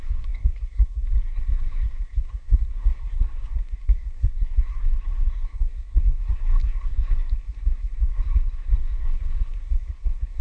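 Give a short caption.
Wind buffeting the microphone of a body-worn camera aboard an outrigger boat at sea: a loud, fluttering low rumble, with a faint higher hum underneath.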